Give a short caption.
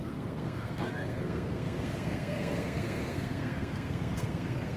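Steady low outdoor rumble, like wind on the microphone or distant traffic, with a few faint short high whistles.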